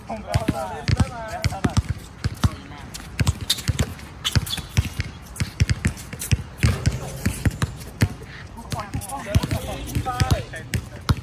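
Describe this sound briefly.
Basketballs bouncing on an outdoor hard court.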